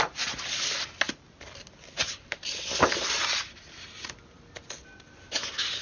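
Large sheets of scrapbook paper rustling and swishing as they are lifted and leafed through one at a time, with a few soft taps.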